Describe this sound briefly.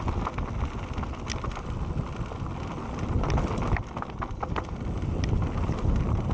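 Wind rushing over the action-camera microphone and the tyres of a Santa Cruz Bronson mountain bike rolling fast over a dirt singletrack, with scattered clicks and rattles from the bike.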